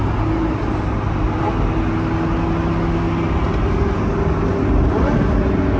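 McLaren twin-turbo V8 and tyre and road noise heard from inside the cabin while cruising at a steady speed, the engine note rising slightly near the end.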